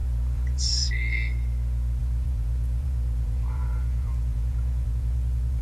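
Steady low electrical hum in the recording, with a brief faint high-pitched sound about half a second in and a faint short blip around three and a half seconds in.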